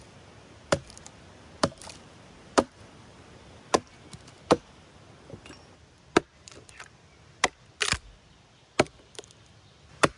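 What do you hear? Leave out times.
Hatchet chopping into a weathered split log.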